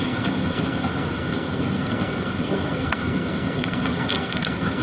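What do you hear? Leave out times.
A small stream running steadily, with a few sharp clicks scattered through it.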